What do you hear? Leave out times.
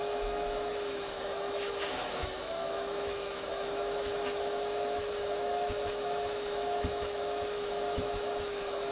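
Vacuum cleaner running steadily.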